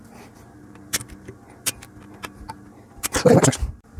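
Workbench handling sounds: a few sharp light clicks, then a short metallic clatter about three seconds in, like tools or small parts being set down, over a faint steady hum.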